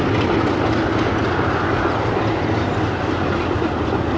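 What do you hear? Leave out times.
Class 33 diesel locomotive's Sulzer eight-cylinder engine running steadily as the train moves, with wheels clicking over rail joints; the sound slowly gets a little quieter.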